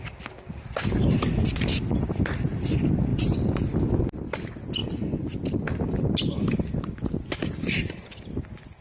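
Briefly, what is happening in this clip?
Tennis rallies on an outdoor hard court: sharp pops of racket strings striking the ball and the ball bouncing, trading back and forth between two players.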